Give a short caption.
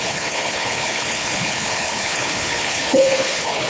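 Oxy-fuel cutting torch hissing steadily as it cuts through a steel rail fastening, throwing sparks.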